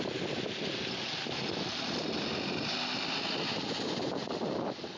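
Diesel city bus passing close, its engine running loudly as it pulls by, with the tyres hissing on the wet road. The sound drops away a little near the end as the bus moves off.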